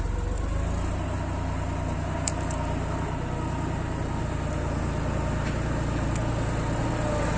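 A steady low rumble, like a nearby engine running, with a few short sharp clicks from wire-stripping pliers working on a camera's red and black power wires.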